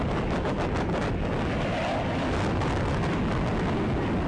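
Blue Angels F/A-18 Hornet jet flying past low overhead. Its engine noise is steady and very loud, loud enough to overload the microphone.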